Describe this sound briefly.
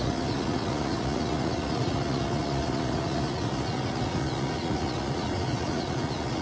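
Military helicopter's turbine engines and rotor running steadily: a continuous dense rumble with a steady whine over it.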